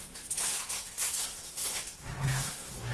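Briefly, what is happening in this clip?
Foil wrapper of a hockey card pack crinkling and tearing as it is opened, in several short bursts of rustling, with the cards inside being handled.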